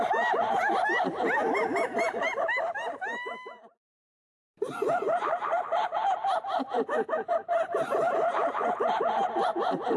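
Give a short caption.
Many overlapping voices snickering and cackling in a dense layered chorus.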